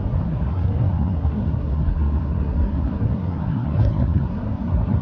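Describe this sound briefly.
Steady low road-and-engine rumble of a moving vehicle, heard from inside the cab while driving.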